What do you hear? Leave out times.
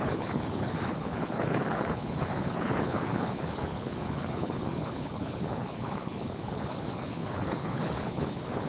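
MH-60R Sea Hawk helicopter running on the ground.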